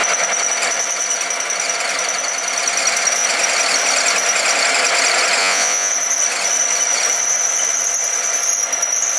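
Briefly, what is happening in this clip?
Metal lathe running, its three-jaw chuck spinning a lathe center while a cutting tool turns a cone on it: a steady machine whine with a squeal from the cut.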